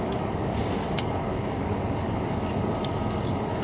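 Steady road and engine noise heard inside a moving car's cabin, with a few faint clicks.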